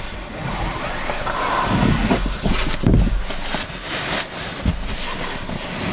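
Fabric and bedding rustling as a sleeping mat and a padded jacket are handled and moved about, with a few dull thumps about two and three seconds in.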